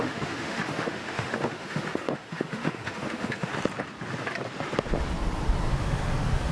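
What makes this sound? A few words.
wind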